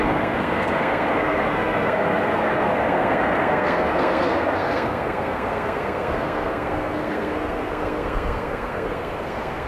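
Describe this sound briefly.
Boeing 747-400's four Pratt & Whitney PW4056 turbofans on landing approach.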